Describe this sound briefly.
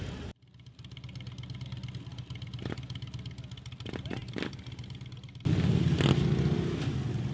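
Harley-Davidson police motorcycles' V-twin engines running at low speed, the revs rising and falling as the riders weave through tight cone turns.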